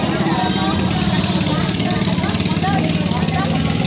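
Crowd chatter, many people talking at once, over the steady low hum of an engine running.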